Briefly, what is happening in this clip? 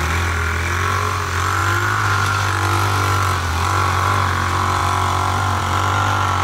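KXD 125 cc ATV's single-cylinder four-stroke engine pulling under load as the quad climbs a steep dirt slope, its note holding a steady pitch.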